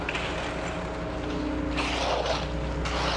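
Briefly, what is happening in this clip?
Volumetric concrete mixer truck running steadily while it mixes and discharges wet concrete down its chute: a constant engine hum under the rushing noise of concrete sliding down the chute.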